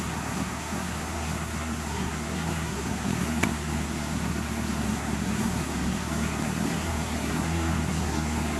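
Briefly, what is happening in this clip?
Segway 600 L 4x4 ATV's engine running as it wades through a fast river, growing steadily louder as it comes closer, over the rush of the flowing water.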